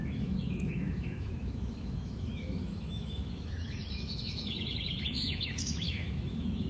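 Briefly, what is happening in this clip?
Birds chirping and singing in repeated short phrases, with a steady low rumble underneath.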